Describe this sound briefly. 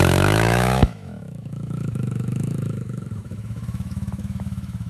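Small dirt bike engine revving up and down as the bike is ridden and turned through snow, its pitch rising and falling repeatedly.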